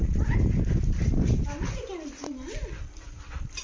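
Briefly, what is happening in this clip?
Two pet dogs whining and yelping in excitement at feeding time.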